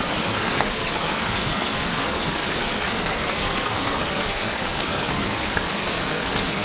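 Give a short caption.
Steady rain falling, an even, unbroken hiss with no changes.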